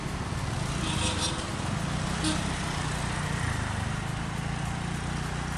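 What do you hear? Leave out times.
TVS Ntorq 125 scooter's single-cylinder engine running steadily at riding speed, with road and traffic noise.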